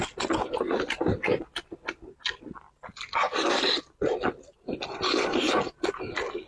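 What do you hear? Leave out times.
A person eating pork in chili oil close to the microphone: wet chewing and many short lip smacks.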